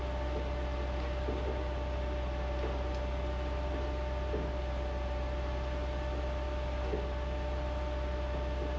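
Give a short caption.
Rottne H20 forestry machine running steadily, with a deep engine hum and a steady high whine from its drive or hydraulics.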